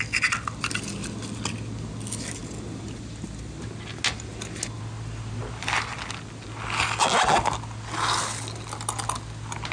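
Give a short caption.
Small plastic containers handled and opened by hand over a glass baking dish, giving scattered clicks and taps. There are bursts of rustling and pattering as sequins and beads are poured in.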